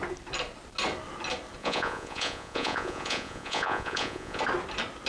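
Hoist ratchet clicking while lifting an engine out of the car: a steady run of sharp clicks, about three a second.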